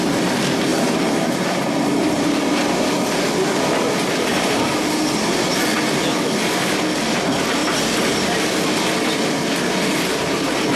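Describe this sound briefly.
Old Lisbon tram 28 car heard from inside the cabin as it runs along the rails: a steady loud rattle and clatter of the car and its wheels.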